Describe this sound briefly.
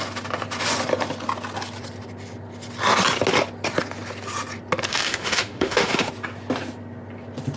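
Unpacking sounds: cardboard box flaps and foam packing blocks handled and pulled out, and plastic wrapping crinkling, with scattered knocks and scrapes.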